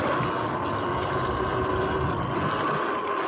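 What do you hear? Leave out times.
Sur-Ron X electric dirt bike on the move: the electric motor and drivetrain whine, rising and falling in pitch with speed, with frequent knocks and rattles over bumps in the trail.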